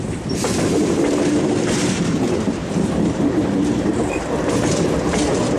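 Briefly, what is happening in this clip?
GE C40-8 diesel-electric locomotive with a 16-cylinder GE 7FDL engine passing close by at low speed. The engine runs with a steady rumble, and the wheels click over rail joints several times as it goes past.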